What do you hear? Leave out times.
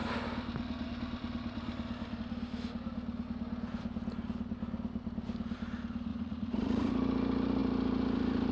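Large trail motorcycle engine running at a steady low speed.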